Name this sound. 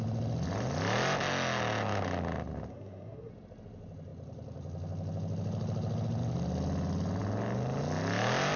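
truck exhaust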